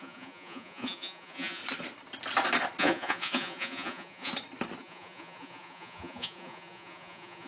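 Dishes and kitchen utensils clinking and clattering as they are handled on a kitchen counter, a quick string of sharp knocks and clinks that dies away about four and a half seconds in.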